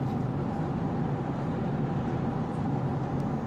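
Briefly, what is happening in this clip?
Steady cabin noise of an Airbus A380 in cruise: the constant rush of airflow and the hum of the engines, with a few faint steady whines running through it.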